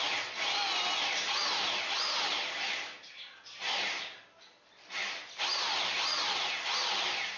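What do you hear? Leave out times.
Corded electric drill boring into a wooden board.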